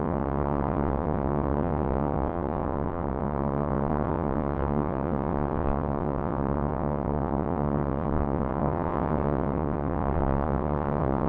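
Loud, steady roar of whitewater rapids rushing and churning around the kayak, heard close up.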